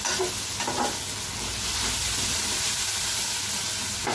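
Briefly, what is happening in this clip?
A metal spoon scraping and clinking irregularly against a metal kadai as a tomato and onion masala is stirred, over a steady sizzle of frying.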